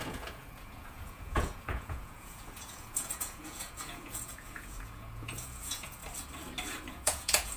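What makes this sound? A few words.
spoon and pot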